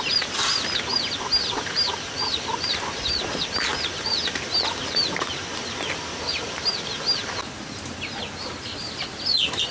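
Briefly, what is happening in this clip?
Chicken calling.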